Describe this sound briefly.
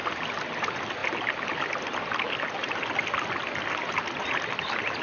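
Mountain stream flowing steadily.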